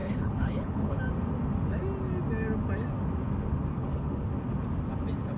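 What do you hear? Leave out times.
Steady road and engine noise inside a moving car's cabin at highway speed.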